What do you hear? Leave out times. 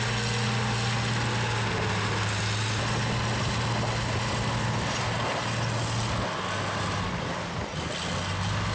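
Heavy diesel engine of earthmoving machinery running under steady load, its low hum stepping slightly in pitch a few times.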